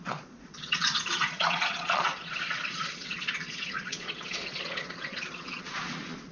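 Water pouring from a plastic watering can into a shower floor drain, a faint splashing trickle that starts about half a second in and tapers off near the end, filling the drain's trap.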